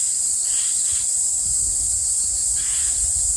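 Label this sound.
insects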